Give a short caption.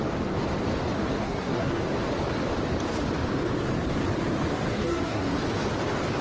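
Small mountain stream rushing steadily, running high and fast after overnight snow.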